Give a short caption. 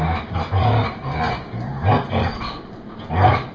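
Two dogs play-fighting, growling and snarling at each other in irregular bursts throughout.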